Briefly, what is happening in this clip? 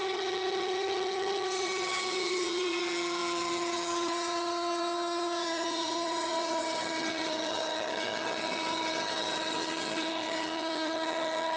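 Table-mounted router running at full speed with a steady high whine, its pitch sagging as the tongue-and-groove bit cuts into a pallet slat fed along the fence.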